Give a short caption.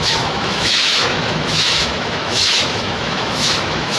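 Steady rain falling on a wet concrete yard.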